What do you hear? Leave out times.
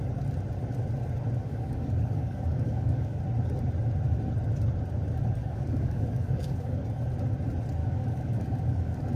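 Steady low rumble of a car driving.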